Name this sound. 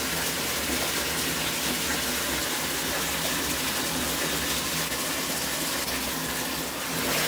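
bath tap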